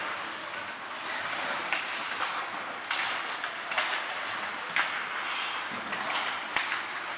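Ice hockey play on the rink: skate blades scraping the ice in a steady hiss, with scattered sharp clacks of sticks and puck about once a second.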